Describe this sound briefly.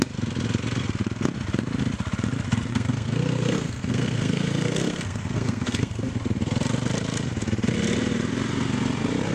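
Honda CRF450 dirt bikes' single-cylinder four-stroke engines running and revving off-road, the pitch rising and falling with the throttle.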